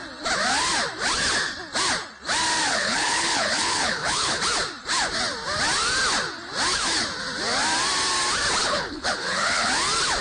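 GEPRC CineLog 35 cinewhoop's brushless motors and ducted propellers whining, the pitch swooping up and down with quick throttle changes and dropping away briefly several times as the throttle is chopped. Loud, heard through the onboard RunCam Thumb Pro's microphone.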